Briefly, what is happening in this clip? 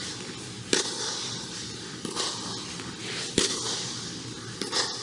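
Tennis rally.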